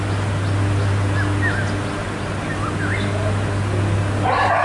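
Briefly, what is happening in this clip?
Harsh animal calls in short bursts.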